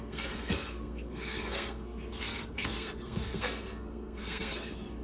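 Hand rubbing flour and melted ghee together in a mixing bowl: soft swishing strokes, about two a second, as the fat is worked in until the flour turns crumbly.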